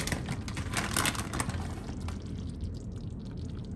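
Shredded mozzarella being added to a pan of cream sauce: rustling and scraping for about two seconds, then faint crackling.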